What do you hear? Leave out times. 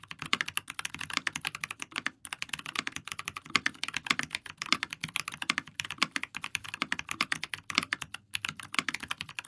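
Fast, continuous touch-typing on a compact mechanical keyboard with Zealio V2 67g tactile switches, lubed with 205g0 and fitted with TX 0.125 films, under GMK ASCII doubleshot ABS keycaps.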